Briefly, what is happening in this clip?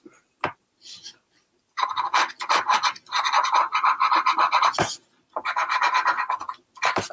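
Pencil scratching on sketchbook paper in several bursts of quick, repeated strokes, with a few short sharp clicks between the bursts.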